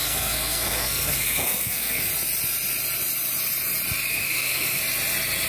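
A machine running steadily, with a low hum under a loud even hiss. A few faint knocks sound about a second in, near two seconds and around four seconds.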